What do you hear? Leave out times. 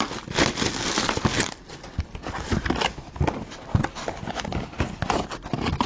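Cardboard trading-card boxes and their wrapping being handled and opened.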